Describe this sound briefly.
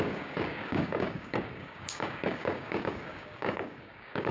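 Fireworks display.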